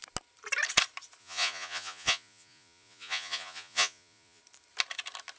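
Small wrench clicking and scraping against the terminal bolt of a truck battery, in four short bursts of rapid metal clicks with pauses between.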